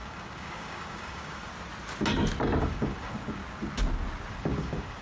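A quick cluster of knocks and thumps about two seconds in, one sharp knock about four seconds in, then a few fainter knocks.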